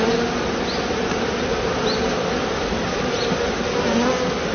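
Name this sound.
honeybees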